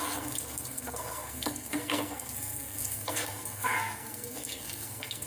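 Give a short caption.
Malpua batter poured into hot ghee in a shallow pan, frying with a sizzle that is loudest as the batter goes in and settles into a quieter steady sizzle.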